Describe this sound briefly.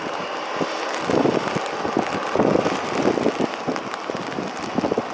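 Airbus A320 jet engines running at low taxi power, a steady faint whine under rain hiss.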